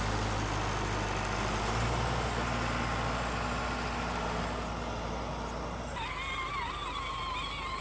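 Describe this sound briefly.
John Deere 5093E tractor's diesel engine idling.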